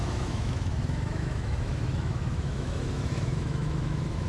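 Busy market-street ambience: a motor vehicle engine running steadily close by, over faint background voices.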